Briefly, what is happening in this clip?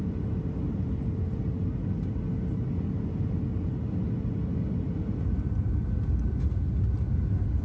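Cabin noise in a Boeing 737-800 on the descent.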